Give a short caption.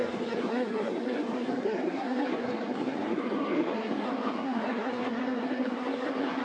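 A pack of INEX Legend cars racing together, their Yamaha four-cylinder motorcycle engines running hard at high revs. Several engine pitches overlap and waver up and down as the cars work through the corners.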